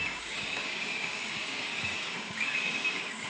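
Brushless hydraulic pump of a 1/12-scale metal RC Komatsu PC240 excavator whining in repeated runs as the boom and arm are worked. Each run rises quickly to a steady high whine and then drops away, about four times, over a steady hiss.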